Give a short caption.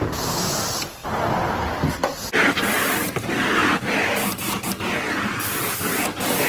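Carpet-cleaning extraction wand spraying and sucking across carpet, a continuous hiss.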